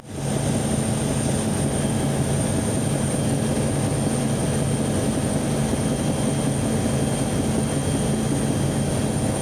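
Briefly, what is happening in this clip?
Aircraft engine drone in flight: a loud, steady hum with a wash of rushing noise and several held tones.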